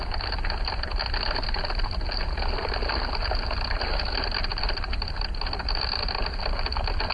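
Bubble wrap's plastic film crinkling and crackling in the hands as it is stretched, a string of small irregular clicks, with a louder crackle right at the end as the film gives way.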